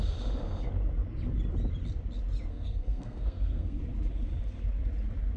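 Steady low rumble of a river passenger launch's engines while the vessel is under way.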